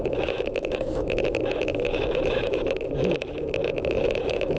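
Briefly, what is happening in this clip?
Scooter riding over a concrete car-park floor: a steady hum of the wheels rolling, with a thin steady whine above it and frequent small clicks and rattles.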